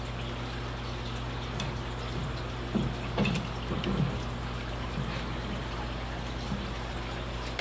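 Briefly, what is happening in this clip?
Water sloshing and dripping as a mesh fish net is swept through an aquarium tank, with scattered splashes.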